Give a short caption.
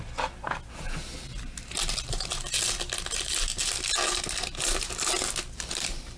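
The plastic-foil wrapper of a Topps Chrome jumbo baseball card pack being torn open and crinkled by gloved hands.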